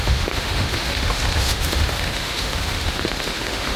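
Steady rain falling, with many separate drops striking close by, over a low rumble.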